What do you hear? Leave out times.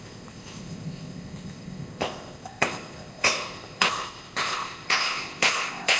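Hammer blows on steel at a bus's front wheel hub, with the wheel and brake drum off. A few scattered strikes come first.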